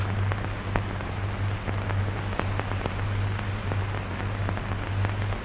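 Surface noise of an old 1946 educational film soundtrack: steady hiss and a low mains-type hum with scattered crackling clicks, about two a second.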